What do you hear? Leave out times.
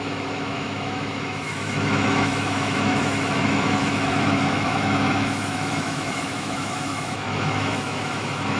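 Wood lathe running while a cutting tool shaves a spinning wooden chair-leg blank, a steady scraping over the motor's hum.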